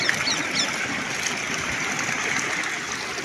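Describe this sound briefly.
Muddy rainwater flowing steadily over a small stone ledge and trickling into a pool, a continuous splashing rush.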